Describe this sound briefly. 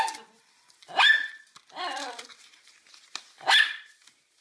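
Small dog barking excitedly.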